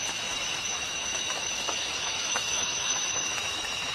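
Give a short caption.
Ambient nature sounds: a steady high-pitched insect chorus.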